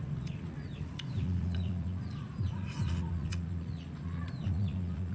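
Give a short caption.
Outdoor rural background: many short falling bird chirps over a low engine-like hum that comes and goes and shifts in pitch, with a few sharp clicks.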